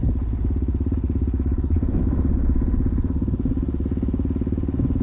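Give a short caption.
Dirt bike engine running under way at road speed, with a broad rush of wind and road noise.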